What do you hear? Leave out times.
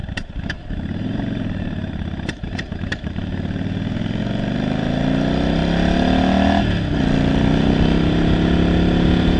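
1991 Yamaha Virago 750's air-cooled V-twin, converted to a single carburettor, pulling away and accelerating through the gears.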